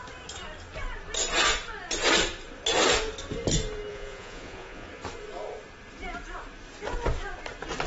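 Cardboard trading-card hobby boxes being handled on a table: a handful of short knocks and scrapes in the first four seconds, then quieter handling.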